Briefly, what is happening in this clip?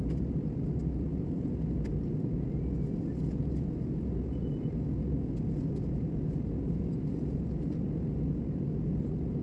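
Steady rumble of an airliner in flight heard from inside the passenger cabin: engine and airflow noise during the descent.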